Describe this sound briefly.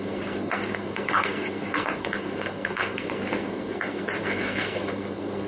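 Wheat flour poured from its packet into a plastic mixing bowl.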